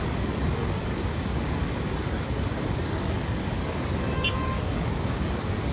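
Steady rush of floodwater pouring down the Srisailam Dam spillway from its open gates and crashing into the river below. A brief high tone is heard about four seconds in.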